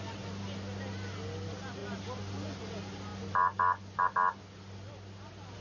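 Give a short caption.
A boat's engine running steadily under way with a low hum, over the rush of the wake churning past the hull.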